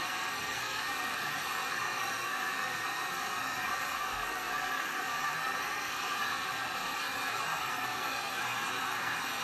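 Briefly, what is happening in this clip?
Electric heat gun blowing hot air steadily, an even fan-and-airflow hiss, as it shrinks heat-shrink tubing over a cable.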